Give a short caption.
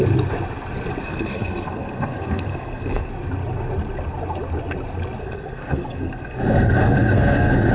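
Underwater ambience.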